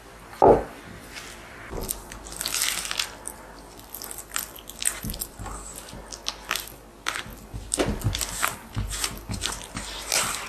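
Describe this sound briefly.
Silicone rubber spatula stirring fresh cream into sakura bean paste in a stainless steel bowl: irregular soft, wet scraping and squelching.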